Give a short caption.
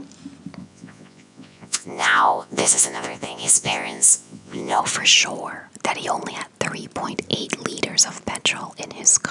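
A woman whispering close to the microphone, her speech broken by small, sharp mouth clicks.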